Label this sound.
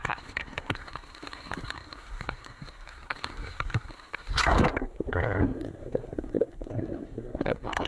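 water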